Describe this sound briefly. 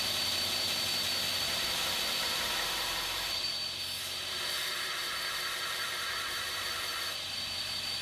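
Belt grinder running with a steady high whine while a small knife-handle piece and bolster are ground against the belt.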